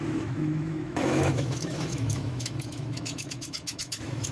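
Rapid light metallic clicks and clinks, starting about a second in, as the chrome exhaust header pipe and its nuts are fitted by hand to the Honda CG 125's cylinder head, over a steady background engine hum.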